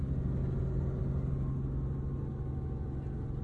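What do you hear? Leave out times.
Helicopter in flight heard from inside the cabin: steady, loud engine and rotor noise with a strong low hum.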